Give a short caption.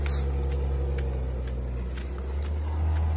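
A car engine running slowly under light load with a steady low drone.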